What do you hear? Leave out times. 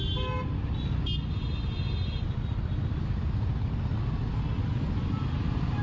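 Riding a Honda CBR250R single-cylinder motorcycle in slow, dense traffic: a steady rush of wind and engine rumble.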